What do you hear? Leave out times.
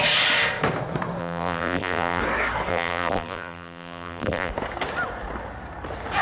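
Skateboard wheels rolling over concrete, broken by sharp clacks of the board popping and landing, several times over.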